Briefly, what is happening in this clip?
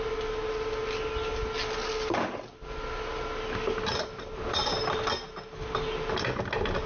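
Bench-work handling noises at a vise.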